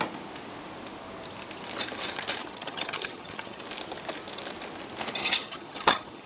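Small clear plastic bag and silicone-grease lubricant packet rustling and crinkling as they are handled and opened with gloved hands, in irregular clicks and crackles. The loudest crackles come about five to five and a half seconds in.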